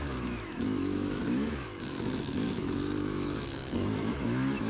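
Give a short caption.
Yamaha YZ250 two-stroke single-cylinder dirt bike engine being ridden along a trail, its revs rising and falling over and over as the throttle is worked on and off.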